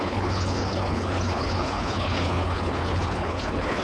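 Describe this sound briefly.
Outdoor ambience beside a railway line: a steady rushing background noise with a low hum, and short high bird chirps here and there.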